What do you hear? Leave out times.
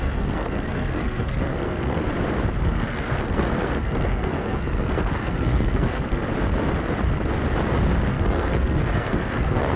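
Honda Rebel motorcycle riding along, its engine running under steady wind rush over the camera microphone.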